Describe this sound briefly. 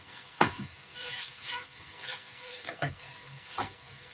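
Minced mutton frying in oil in an open aluminium pressure cooker, stirred with a spatula: a faint sizzle with irregular scrapes and taps of the spatula against the pot. The oil is starting to separate, the sign the mince is nearly done.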